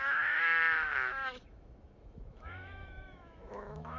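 A cat meowing in long, drawn-out calls. One call runs on for about two seconds and rises then falls in pitch; a shorter, higher meow follows about two seconds in, and another call begins near the end.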